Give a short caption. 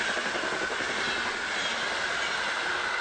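Passenger coaches of an electric-hauled express train running past at speed: wheels rumbling and clattering on the rails with a steady high whine.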